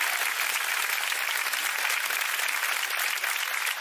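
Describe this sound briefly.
Theatre audience applauding steadily, a dense patter of many hands clapping at the close of a dance number.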